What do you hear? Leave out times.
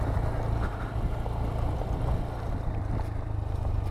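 Small motorcycle engine running steadily with a deep, even rumble as the bike is ridden slowly along a lane and onto a gravel track.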